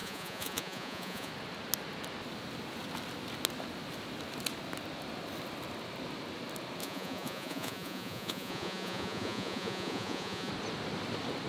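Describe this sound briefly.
Small twig campfire crackling, with scattered sharp pops over a steady rushing background.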